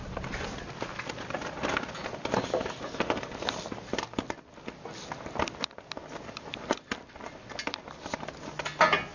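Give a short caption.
Footsteps and camera-handling noise: irregular crunches and creaks with a few sharper squeaks.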